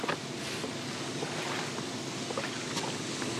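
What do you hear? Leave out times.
Steady drone of a ship's engine over a wash of sea and wind noise, from an old film soundtrack.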